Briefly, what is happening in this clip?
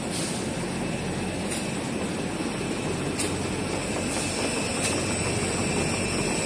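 Automatic toilet paper and kitchen towel production line running.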